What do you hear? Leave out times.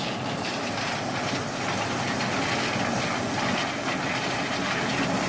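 Engine-driven maize sheller running steadily while ears of corn are shelled, a continuous dense mechanical noise.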